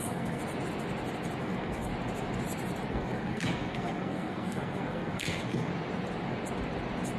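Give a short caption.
Felt-tip marker scratching in short strokes on notepad paper over a steady background hiss.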